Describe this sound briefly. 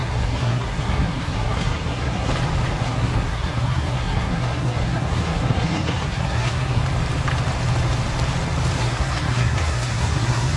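John Deere 8310R tractor running steadily under load as it pulls a chicken-litter spreader that is throwing out litter: a constant low engine drone with steady tones above it and a crackling, noisy hiss throughout.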